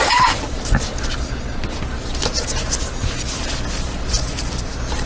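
Stiff trading cards being slid and flipped through a stack in gloved hands: a short rustle near the start, a sharp tap about half a second in, then faint scattered ticks.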